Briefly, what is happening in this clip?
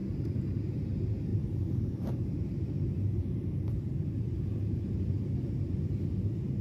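Steady low rumble of an airliner cabin in flight on descent: engine and airflow noise.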